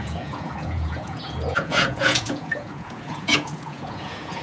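A knife cutting and scraping through raw tuna loin on a metal tray: a few short wet slicing scrapes about two seconds in and again near three and a half seconds.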